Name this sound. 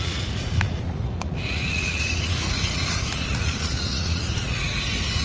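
toy car motor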